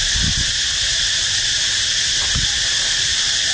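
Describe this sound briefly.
A steady, continuous chorus of insects droning at a high pitch.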